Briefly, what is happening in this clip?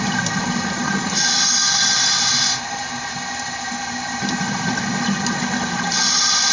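Scuba diver's breathing heard underwater.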